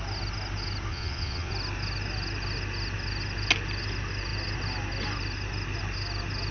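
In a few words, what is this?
engine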